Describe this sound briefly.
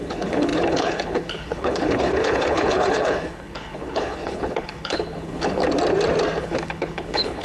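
Electric domestic sewing machine stitching a short line of tacking through a folded, padded fabric bow, in three stop-start runs.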